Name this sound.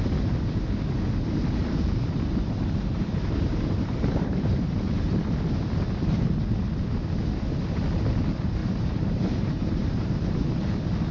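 wind noise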